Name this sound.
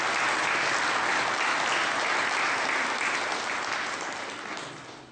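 audience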